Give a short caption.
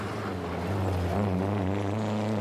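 Rally car engines revving hard on a gravel stage, the pitch climbing and falling with gear changes and lifts off the throttle.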